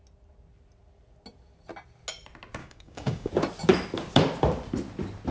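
A few light clinks of cutlery on a plate, then, from about two seconds in, a loud run of irregular clattering hits.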